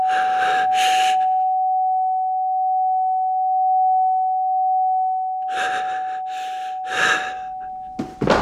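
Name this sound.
breathing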